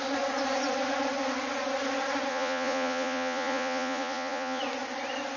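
Many bees buzzing as they forage in open dragon fruit (pitaya) flowers: a dense, steady hum that does not let up.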